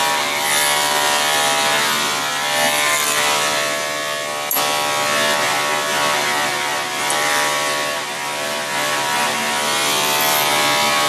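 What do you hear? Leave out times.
Electric dog clippers running steadily with a humming buzz while shaving off a pelt-matted coat, the cutting noise swelling and fading as the blade moves through the hair.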